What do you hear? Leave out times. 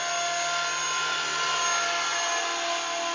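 Radio-controlled model helicopter with a flybarless rotor head in flight.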